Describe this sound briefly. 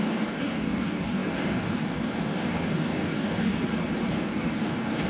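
Steady, unchanging roar of a glassblowing workshop's furnaces.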